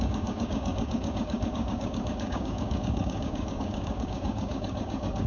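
A river boat's engine running steadily, with a fast, even chugging.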